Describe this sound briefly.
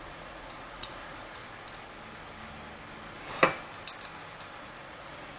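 Scattered light clicks and taps of fingers and nails against a pie dish as puff-pastry edges are rolled and pinched together by hand.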